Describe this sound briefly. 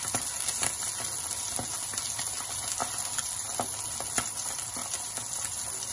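Mackerel fillets frying skin-side down in hot oil in a pan: a steady sizzle with small crackles and pops throughout.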